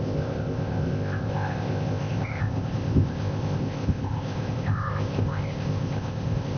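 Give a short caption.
Motorboat engine running steadily at speed.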